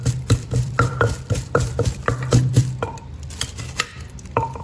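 Wooden pestle pounding chillies and garlic in a clay mortar, about four dull knocks a second, stopping about three seconds in. A metal spoon then scrapes and taps around inside the mortar.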